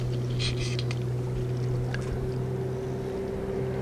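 A boat's motor running with a steady, even low hum. A few short, faint high ticks sound about a second in.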